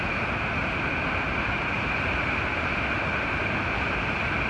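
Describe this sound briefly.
The swollen Yellowstone River rushing over rocks at the brink of the Upper Falls: a steady, unbroken whitewater rush with no let-up.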